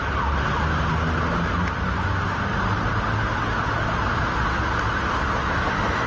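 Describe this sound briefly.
Ambulance siren passing on a city street: a slow rising and falling wail.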